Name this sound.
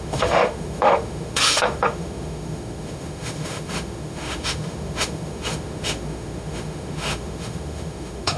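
kitchen utensil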